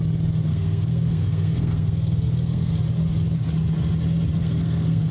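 Toyota Land Cruiser SUV's engine idling as it creeps forward: a loud, steady low drone that holds one pitch.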